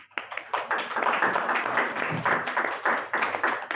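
A small group clapping: a round of applause that starts just after the opening and thins out to scattered single claps at the end.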